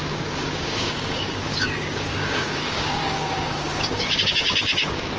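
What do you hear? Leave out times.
Countryside ambience of scattered bird chirps and several short bursts of fast trilling.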